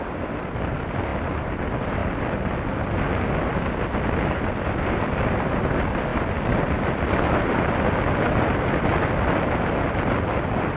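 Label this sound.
motorcycle wind noise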